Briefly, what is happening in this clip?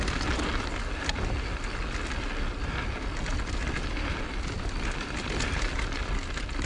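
Skis carving and scraping over snow at speed, a stroke with each turn, with wind rushing over the microphone.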